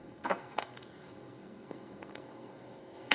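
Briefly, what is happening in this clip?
Small plastic toy figures and a folded paper card being handled on a tabletop: a scattering of light taps and clicks.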